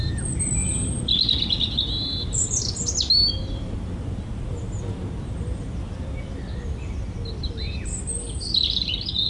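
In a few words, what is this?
bird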